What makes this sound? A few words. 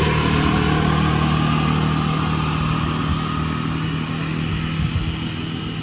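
vehicle engine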